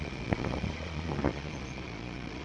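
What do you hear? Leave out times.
A motorcycle running at low speed.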